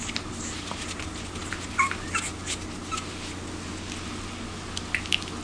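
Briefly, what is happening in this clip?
Two-month-old puppy giving a few faint, short high squeaks.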